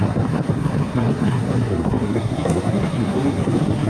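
Wind buffeting the microphone on a moving motorbike, over the bike's engine running steadily.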